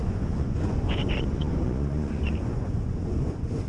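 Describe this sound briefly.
Wind rushing over and buffeting the microphone of a camera carried by a snowboarder riding fast downhill: a loud, steady low rumble.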